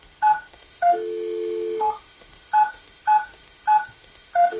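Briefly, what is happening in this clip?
Avaya Agent for Desktop softphone playing touch-tone (DTMF) keypad beeps, one per key, as an agent ID is dialed on its dial pad.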